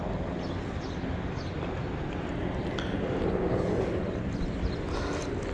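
Steady outdoor harbour background hum with a low steady drone, and a few faint ticks and light knocks scattered through it.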